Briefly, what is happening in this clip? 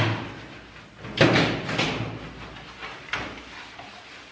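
Wet German Shepherd in a stainless-steel bathing tub.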